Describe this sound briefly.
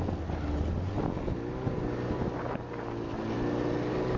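Yamaha snowmobile engine running under way.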